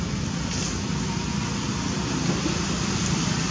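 Steady outdoor background noise with a low rumble, and no distinct event.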